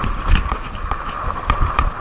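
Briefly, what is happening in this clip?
Rad Rover fat-tire e-bike riding a bumpy dirt trail: its 750-watt rear hub motor whines steadily while the bike rattles and knocks over the ruts.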